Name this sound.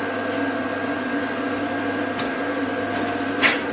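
machine hum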